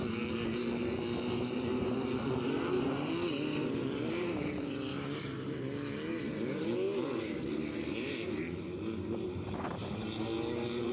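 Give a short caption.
Several 1600cc off-road race buggy engines running together, their pitch rising and falling over and over as the buggies accelerate and back off around the dirt track.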